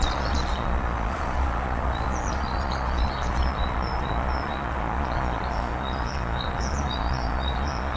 From the edge of the bridge, Prague, Czechia - From the edge of the bridge
From the edge of the bridge the traffic, trains and planes completely dominate the soundscape. However you are standing the same height as the tree tops. Birds singing or calling can be quite close and clear to hear. On this track is a chiffchaff and more distant goldfinches and great tits. The thumping sounds is wind ruffling the microphones.